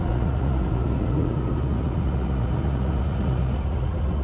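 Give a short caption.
Zenith CH 750 Cruzer light airplane's engine and propeller running as it taxis and takes off, in several abrupt cuts.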